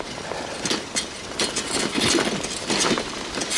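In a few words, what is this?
footsteps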